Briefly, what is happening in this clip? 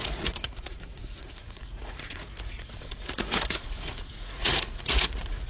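Album packaging being torn open and crinkled by hand: scattered rustling with a few sharp rips.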